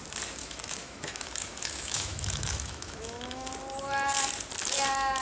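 Plastic candy packaging crinkling and rustling as the bag is torn open and handled. About halfway through, a child's voice makes two long, held vocal sounds without words, the second one sliding down in pitch at its end.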